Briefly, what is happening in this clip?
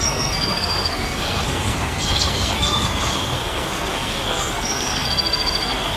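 Birds calling over a steady background hiss.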